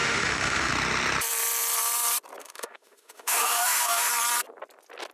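Electric jigsaw cutting through a wooden board for about two seconds, then running with a steady whine. It stops briefly and runs again with the same whine for about a second near the end.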